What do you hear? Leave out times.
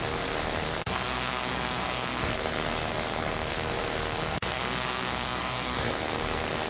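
Static hiss from a scrambled satellite TV signal.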